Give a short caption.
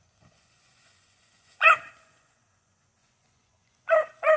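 Beagle puppy barking on a rabbit's scent trail: one bark, a quick run of three, a single bark.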